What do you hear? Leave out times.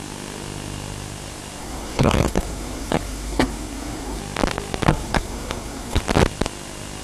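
Steady hum and hiss from the audio channel of an analog FPV video link.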